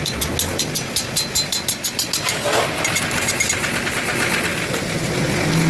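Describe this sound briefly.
Hammer tapping a tapered roller bearing down onto a differential carrier hub.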